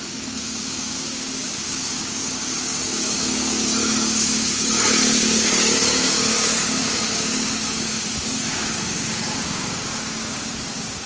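A motor vehicle's engine going past, a steady hum that grows louder to a peak about halfway through and then slowly fades.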